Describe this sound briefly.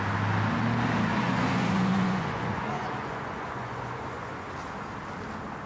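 Road traffic.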